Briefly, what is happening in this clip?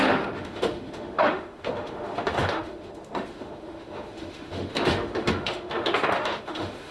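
Table football play: the ball knocked about by the plastic figures and the rods slid and banged in their bearings, giving irregular sharp clacks and thuds.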